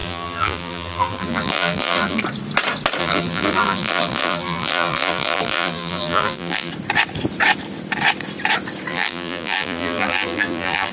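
Wooden pestle striking, sharp wooden knocks about two or three a second from about a second in. Near the end they become a fast even run of pounding in a wooden mortar, crushing red chilies.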